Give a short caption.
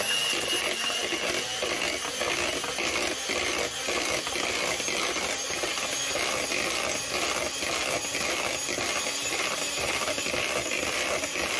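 Electric hand mixer running steadily, its twin beaters whipping a thick cream cheese and sugar mixture in a bowl: a constant motor whine with a fast, rough churning texture.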